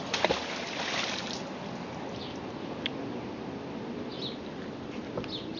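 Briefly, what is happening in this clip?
River water lapping and trickling against kayak hulls.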